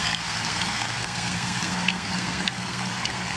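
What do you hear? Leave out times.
Hot oil sizzling hard around a battered leaf in a small pot of deep oil, with a few sharp pops of spitting oil.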